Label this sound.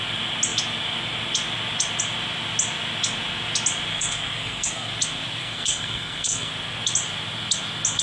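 cardinal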